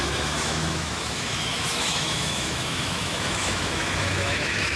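Road traffic passing close by: the steady engine hum and tyre noise of a pickup truck going past, then a city bus approaching, louder near the end.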